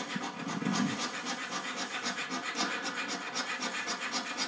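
A coin scratching the silver coating off a scratch card in quick, repeated back-and-forth strokes.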